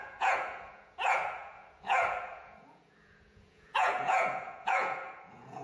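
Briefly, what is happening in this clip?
Labrador retriever puppy barking.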